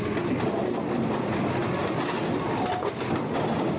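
Backhoe excavator's engine running under load while its bucket pushes into a concrete-block house wall, with a dense continuous clatter and crunch of breaking blocks and debris.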